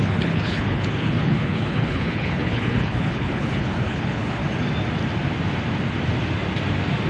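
Steady outdoor traffic noise: an even rumble and hiss with no distinct events standing out.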